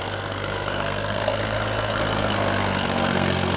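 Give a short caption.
Powertrac 434 DS tractor's three-cylinder diesel engine working hard under load as it pulls a heavily loaded double-axle sand trailer up out of a soft sand pit.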